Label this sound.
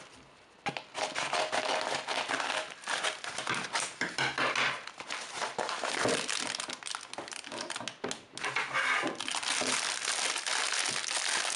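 plastic bag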